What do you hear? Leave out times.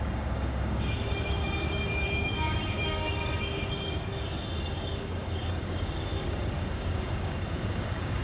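Vehicles and tractors driving past slowly with a low engine rumble, sounding their horns again and again.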